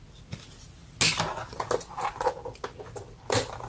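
Hands handling a laptop's plastic underside and open memory bay: faint scrapes and small clicks, a rustle a little over a second in, and one sharp click near the end as the laptop SO-DIMM's retaining clips are spread.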